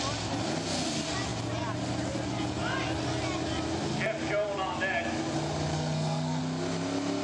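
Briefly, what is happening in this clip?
Modified gas pickup's engine running hard under load, pulling a weight sled.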